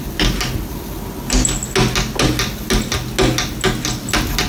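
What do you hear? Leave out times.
A cat chattering.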